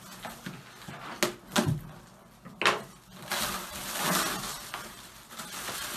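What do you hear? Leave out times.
Clear plastic wrap crinkling and tearing as it is cut with scissors and pulled off a large plastic enclosed cat litter box, with sharp clicks and knocks of the plastic parts.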